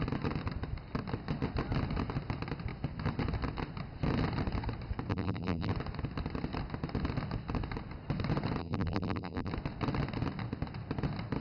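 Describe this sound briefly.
Fireworks display: aerial shells bursting in a rapid, near-continuous barrage of loud bangs.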